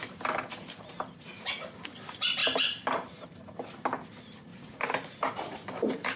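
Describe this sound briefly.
A miter saw cuts through a thin wood strip.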